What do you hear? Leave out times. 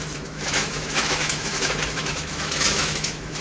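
Dry rice pouring from a plastic bag into a large steel pot of hot water for moro.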